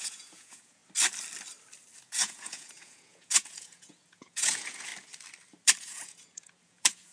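A jimador's coa, a flat round blade on a long handle, chopping into the tough leaves of a blue agave. Eight crunching strikes a little over a second apart, each a short sharp hack.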